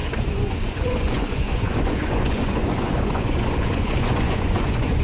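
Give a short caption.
Mountain bikes descending a loose, dusty trail: wind rushing over the action-camera microphones over a steady rumble of tyres on dirt, with many small rattling clicks from the bikes.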